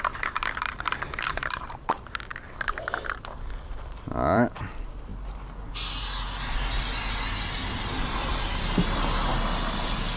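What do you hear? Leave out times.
Aerosol spray paint can hissing in long bursts onto a white utility sink.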